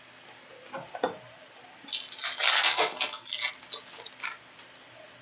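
A foil trading-card pack is opened and its cards handled. There are two faint taps, then, about one and a half seconds in, a cluster of crinkles and clicks lasting about two seconds.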